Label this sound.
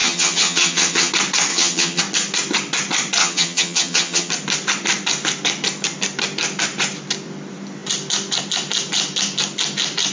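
sandpaper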